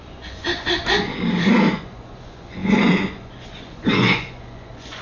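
Toy poodle growling playfully in three short bursts about a second and a quarter apart, with a few light taps before the first.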